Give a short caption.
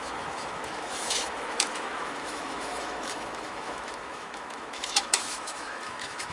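Hand screwdriver driving screws through a plastic louvred vent cover into wall plugs: a few scattered clicks and scrapes over a steady outdoor hiss.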